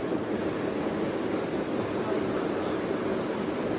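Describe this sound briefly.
Steady rushing hum of a room air conditioner running, unchanging throughout.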